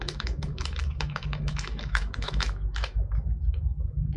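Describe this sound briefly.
Wrapper of a tightly sealed Topps Archives baseball card pack crackling and crinkling in the fingers as it is pried at.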